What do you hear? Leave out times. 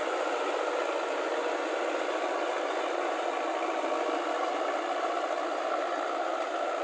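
Tractor on crawler tracks pulling a rotary tiller: the engine runs steadily under load with rattling and clatter from the tracks and tiller. The sound slowly fades as the tractor moves away.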